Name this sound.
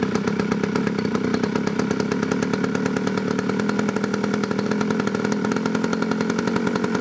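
model engine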